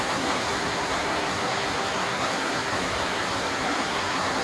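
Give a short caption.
Heavy rain falling steadily on rainforest foliage, a loud, continuous even hiss.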